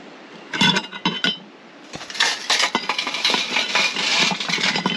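Glowing heat beads tipped from a metal pail onto a cast-iron camp oven lid. A few knocks come about a second in, then from about two seconds in a dense run of clinks and scrapes as the beads tumble and pile up on the lid to give heat from above.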